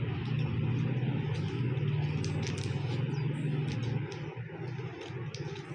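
Hand-held vegetable peeler scraping the skin off raw green mangoes in short strokes, with light crackles and clicks from the peel. A steady low hum runs underneath and fades about four seconds in.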